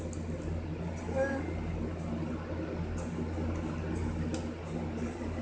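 A steady low hum throughout, with a few faint clicks of plastic clothes hangers being handled. About a second in comes a brief muffled voice sound from a mouth full of hangers.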